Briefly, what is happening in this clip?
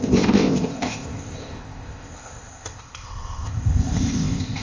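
Pickup truck with a front snow plow blade working through snow: a steady low engine rumble.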